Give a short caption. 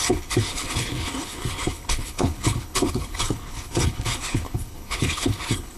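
Black sesame seeds rustling and ticking against a ceramic dish as a ball of bread dough is rolled and pressed in them.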